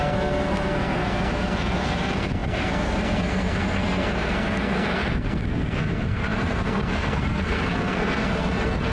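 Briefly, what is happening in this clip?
Police helicopter flying low over the neighbourhood, a steady, loud rotor and engine drone.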